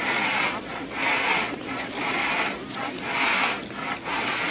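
Snow shovel scraping across the ice surface in regular strokes, about one a second, clearing loose snow and ice shavings from the skating track.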